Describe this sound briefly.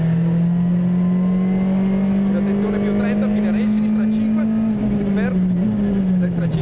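Skoda Fabia R5 rally car's turbocharged four-cylinder engine heard from inside the cockpit, driven hard on a stage.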